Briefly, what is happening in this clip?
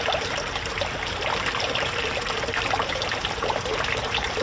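Small pond fountain splashing and trickling steadily onto the water surface, a continuous patter of little drops.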